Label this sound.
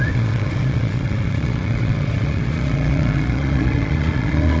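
vehicle engine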